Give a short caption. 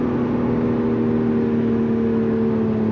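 Supercharged 3.5-litre V6 of a Lotus Emira heard from inside the cabin.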